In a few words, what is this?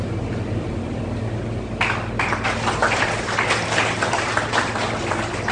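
applause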